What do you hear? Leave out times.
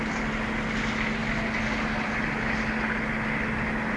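Diesel engine of a truck-mounted mobile crane running at a steady speed, a constant hum with an even mechanical noise over it.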